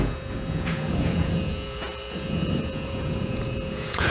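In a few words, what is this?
hum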